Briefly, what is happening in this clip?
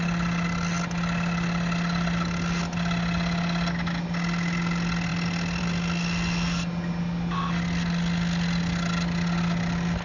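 Tormach 1100MX CNC mill milling aluminum: the spindle runs at a constant speed, giving a steady hum with a higher whine above it.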